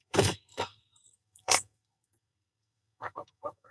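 Handling noise from a camera inside a car: three sharp knocks in the first two seconds, then a quick run of short soft clicks near the end.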